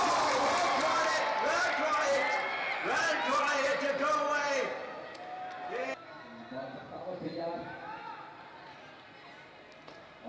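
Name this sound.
voices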